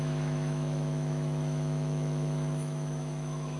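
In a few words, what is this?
electrical hum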